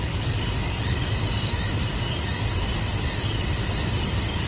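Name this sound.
insects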